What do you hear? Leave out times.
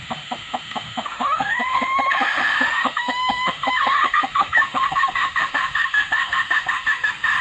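Red junglefowl calling.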